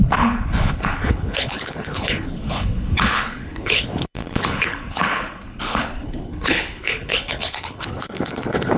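A steel cleaver slicing a red onion on a wooden cutting board: a run of sharp knocks as the blade goes through and meets the board, coming faster near the end.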